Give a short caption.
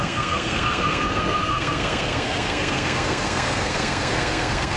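Sodi kart engine running at racing speed, heard onboard with heavy wind rush over the microphone.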